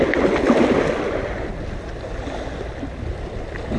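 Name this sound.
sea waves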